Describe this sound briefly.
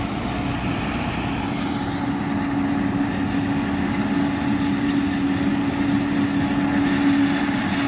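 John Deere 7750i self-propelled forage harvester chopping maize, with John Deere tractor engines pulling silage trailers alongside. The machinery runs steadily and grows louder as the harvester comes closer.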